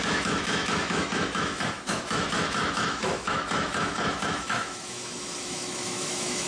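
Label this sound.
power hammer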